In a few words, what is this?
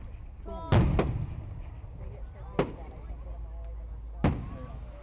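fireworks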